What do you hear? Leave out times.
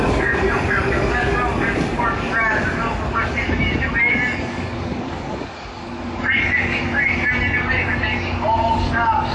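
Metro-North Kawasaki M8 electric multiple-unit train pulling out and rolling past at close range: a steady rumble of wheels and running gear with a high whine.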